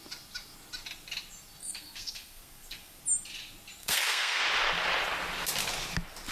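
A single shot from a Ruger 10/22 .22 rifle about three and a half seconds in: a sharp crack, then a couple of seconds of rushing noise with another sharp snap near the end.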